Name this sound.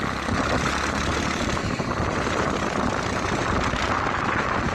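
vehicle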